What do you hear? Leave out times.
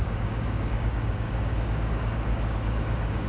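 Steady low drone of a Navy assault craft's engines, with a faint high whine above it.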